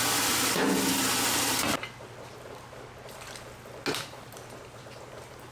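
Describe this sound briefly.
Steady loud rushing hiss of a busy commercial kitchen.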